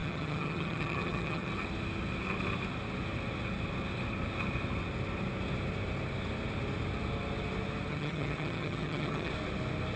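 Steady noise aboard a small sailboat under way: wind and water moving past the hull, with a low engine drone underneath.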